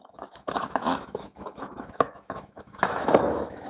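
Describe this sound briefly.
Plastic upper timing-belt cover being handled and pushed into place on the engine: scattered clicks, knocks and rustling of plastic.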